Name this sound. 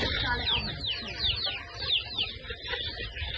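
bird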